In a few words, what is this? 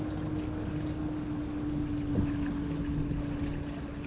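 boat motor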